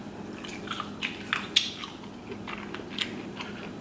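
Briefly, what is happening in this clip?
Close-miked eating sounds of a whole boiled lobster: chewing.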